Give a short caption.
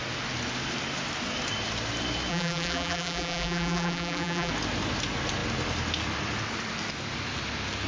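Steady rain falling on wet pavement, an even hiss with a few sharp drop ticks.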